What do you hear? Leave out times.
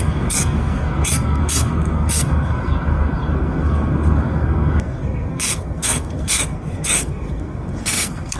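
Aerosol can of primer spray paint.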